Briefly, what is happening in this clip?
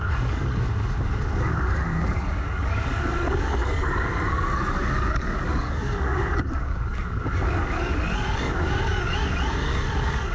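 Brushless electric motor and drivetrain of a Vaterra Twin Hammers RC buggy whining, the pitch rising and falling over and over with the throttle. Heavy wind buffeting on the onboard camera's microphone rumbles underneath.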